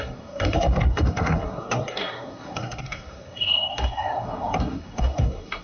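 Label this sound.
keyboard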